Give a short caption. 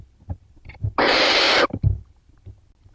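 Barn owl chicks giving their rasping, hissing begging calls, seven hoarse breathy hisses in groups of three, two and two with short pauses between, as an adult feeds prey at the nest.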